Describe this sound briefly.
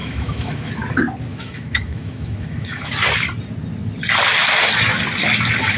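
A few knocks as dough is kneaded in a steel bowl.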